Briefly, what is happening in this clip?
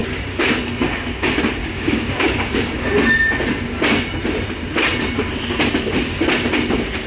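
Diesel locomotive running loud as it passes close.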